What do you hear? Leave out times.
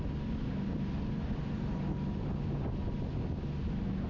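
Charter fishing boat running at speed: a steady engine drone under heavy wind buffeting on the microphone and the rush of the wake.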